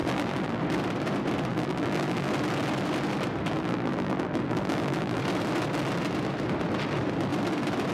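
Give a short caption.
A dense fireworks barrage going off without pause, its many bangs and crackles merging into one steady, loud rumble.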